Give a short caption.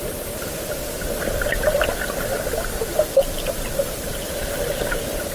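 Underwater river ambience picked up by a submerged camera: a steady muffled rush of water with faint scattered ticks and crackles.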